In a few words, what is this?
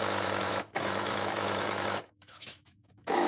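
citrus juicer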